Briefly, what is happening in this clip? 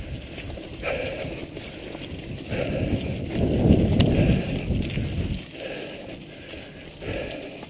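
Mountain bike ridden over a rough dirt and gravel trail: tyres rumbling and crunching over the ground.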